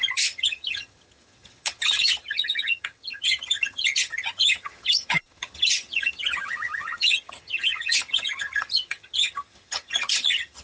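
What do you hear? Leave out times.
Budgerigar warbling: a long run of rapid chattering chirps, squeaks and clicks, broken by a few brief pauses.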